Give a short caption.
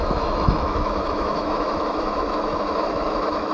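A steady mechanical hum made of several fixed tones over a hiss.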